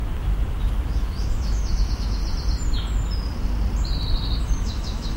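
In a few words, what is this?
songbird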